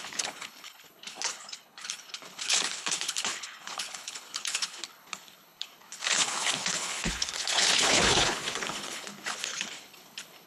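Branches and twigs cracking and snapping, with scattered sharp snaps and a longer rush of crackling brush about two-thirds of the way through.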